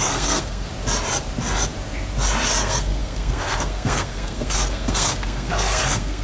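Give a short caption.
Black felt-tip marker drawing on a paper pad: a quick, irregular run of scratchy strokes, mostly short, with a few longer drawn-out lines.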